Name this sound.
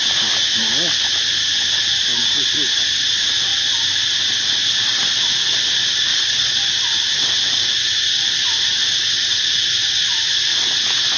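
insects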